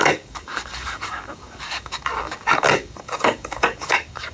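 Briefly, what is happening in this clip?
Fingers handling and squeezing an inflated long latex balloon: a scattered run of short rubbery squeaks and rubs.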